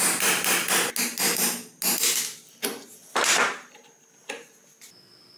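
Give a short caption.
Hammer striking a steel pin punch to drive the retaining pin out of a rusty cast knob on a threaded shaft, metal on metal.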